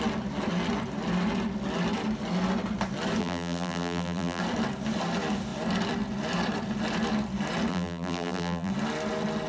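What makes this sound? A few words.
race car engine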